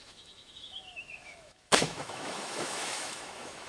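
A faint descending whistled call, then about two seconds in a sudden loud crack followed by about two seconds of rushing noise that slowly fades.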